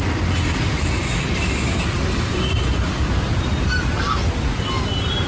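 A steady low rumble with short bird calls from about halfway through.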